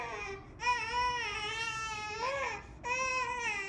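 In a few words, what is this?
baby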